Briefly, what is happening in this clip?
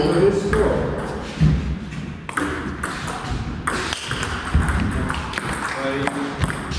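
Table tennis ball being hit back and forth in rallies: many sharp clicks of the celluloid ball off the bats and bouncing on the table, with people talking in the background.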